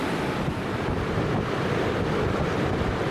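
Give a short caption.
Heavy storm surf breaking and churning along a rocky shore, with strong wind gusting across the microphone.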